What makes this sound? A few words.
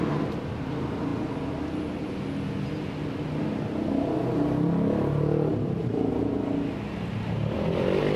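engine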